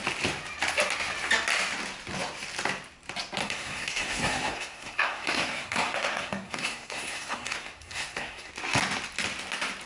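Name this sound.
styrofoam cutting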